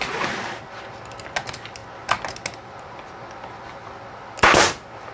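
Pneumatic stapler firing once with a loud, sharp shot about four and a half seconds in, driving a staple through a pine cross piece into the frame. Before it, a few light knocks and a brief rustle as the wood is set in place.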